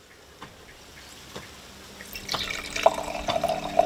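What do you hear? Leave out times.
Liquid dripping and trickling with many small crackling clicks, fading in from silence and growing louder.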